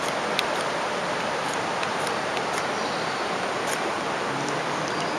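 Steady rush of the river, with several short, sharp scrapes of a knife on a ferrocerium rod, the last near the end, as sparks are struck onto dry leaf tinder to light a fire.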